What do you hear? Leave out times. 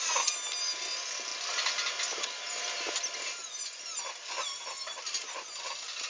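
Fast-forwarded metal-shop noise: tool and metal-handling clatter running at high speed, busy and high-pitched.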